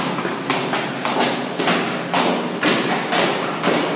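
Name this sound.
footsteps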